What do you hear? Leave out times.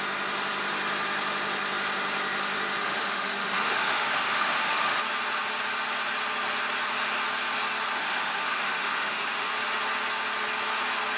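Milling machine spindle running as an end mill side-cuts the edge of a metal bar, with flood coolant spraying on the cut.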